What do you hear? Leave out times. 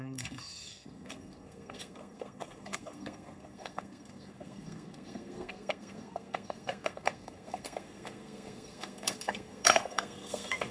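Packing tape pulled off a hand dispenser and torn.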